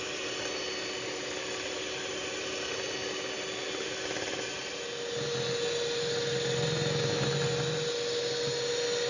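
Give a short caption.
Electric hand mixer running steadily, its beaters whipping eggs and sugar.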